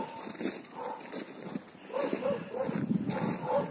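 German shepherd giving repeated short barks, several close together at times.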